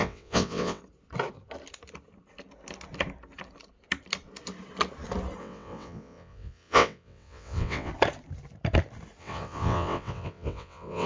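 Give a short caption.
Wooden toy train engine, wagons and track pieces handled on a tabletop: irregular clicks and clacks of wood knocking on wood.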